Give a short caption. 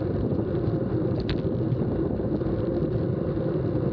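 Road racing bicycles rolling fast in a pack on a paved road: steady wind rush on a bike-mounted camera's microphone with tyre noise, broken now and then by sharp clicks and rattles.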